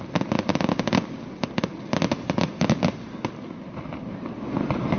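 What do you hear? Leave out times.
Fireworks display.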